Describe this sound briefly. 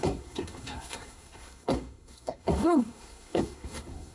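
Scattered knocks and thuds.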